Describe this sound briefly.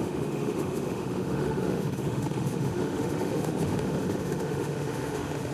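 Motorcycle engine running at steady cruising revs while riding, mixed with wind and road noise.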